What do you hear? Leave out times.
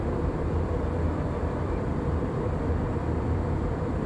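Steady cabin noise inside a UNI Air Airbus A321-211 in flight: a deep, even rumble of airflow and its CFM56 jet engines with a constant hum running through it.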